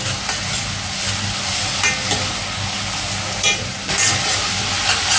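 Chopped onion, green chilli and tomato sizzling in hot oil in a stainless steel kadhai, while a steel spoon stirs them, scraping and clicking against the pan a few times.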